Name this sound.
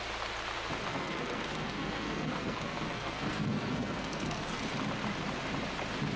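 noise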